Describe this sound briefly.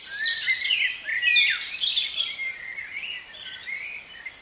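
Many birds chirping and singing at once: quick high calls overlapping in dense clusters, with brief quieter lulls between them.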